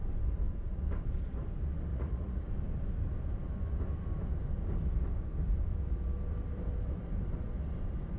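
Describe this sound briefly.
Passenger train running between stations, heard from inside the carriage: a steady low rumble of wheels on rail, with faint whining tones that drift slightly in pitch and a few light clicks.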